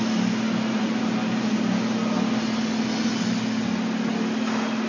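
Steady low machine hum with a faint noisy background, unchanging throughout.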